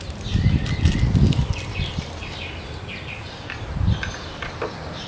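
Outdoor background of small birds chirping, with low rumbles of wind on the microphone. A few light clicks come near the end as a plastic holder is screwed onto the pressure washer.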